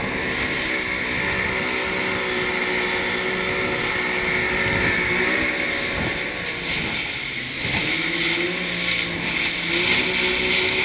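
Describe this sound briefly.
Outboard engine of a rigid inflatable boat running hard at sea, its note rising and falling again and again as the revs change over the waves. Rushing water, spray and wind run underneath.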